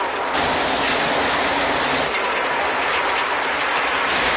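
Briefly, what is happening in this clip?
A huge swarm of flies buzzing as one loud, steady, dense drone.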